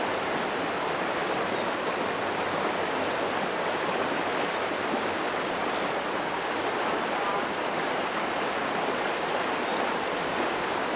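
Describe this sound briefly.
A river flowing steadily past, an even rush of water with no breaks.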